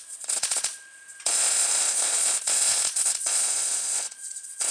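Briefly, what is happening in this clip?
MIG welding arc crackling and frying as a Lincoln 140 MIG welder runs beads on quarter-inch steel plate.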